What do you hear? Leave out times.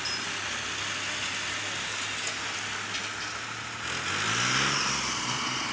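Diesel farm tractor engines running steadily.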